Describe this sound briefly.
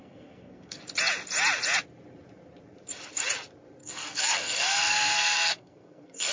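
Cordless drill with a thin bit boring small holes through a carved wooden lure body. It comes in about eight short trigger pulls, the motor's whine rising as it spins up and dropping as it stops.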